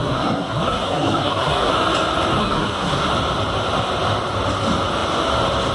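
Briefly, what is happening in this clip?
Steady running noise of an air-conditioned local electric train under way, heard from inside the carriage: wheels on the rails and a constant hum.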